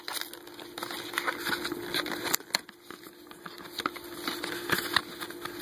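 A small paperboard soap box being handled and opened: scattered rustles, taps and the tearing of its cardboard flap, over a faint steady hum.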